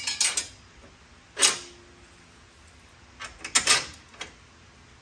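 Metal reinforcement plate and bolts clinking and knocking against a UTV's steel frame as the plate is fitted by hand: a few quick clicks at the start, a single knock with a short ring a little later, and another cluster of clicks about four seconds in.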